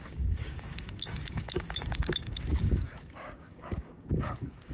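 A dog mouthing and wrestling an inflatable ball on sand, with a run of quick clicks and knocks and a few short dog noises. A single sharp knock, the loudest sound, comes about four seconds in.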